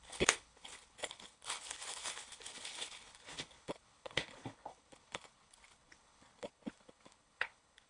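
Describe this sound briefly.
A 2018 Panini Select card pack wrapper being torn open and crinkled.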